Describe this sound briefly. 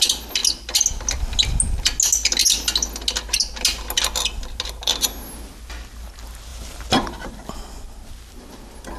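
Allen key working the seal-plate bolts of a pump: a string of light metallic ticks and clicks.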